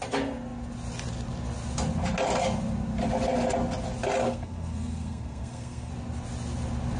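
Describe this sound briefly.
Corrugated aluminium storm shutter panel clattering and banging as it is lifted off its mounting studs.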